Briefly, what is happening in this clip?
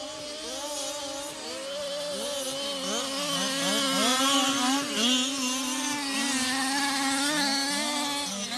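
Several 1/5-scale petrol RC cars race together, their small two-stroke engines revving, with many overlapping pitches rising and falling.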